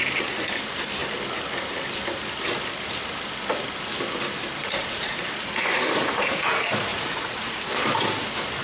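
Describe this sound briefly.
Irregular metal clicks, taps and rattles of a wire-mesh live-catch mouse trap being handled and set: the spring-loaded door wire pulled back and hooked onto the trigger.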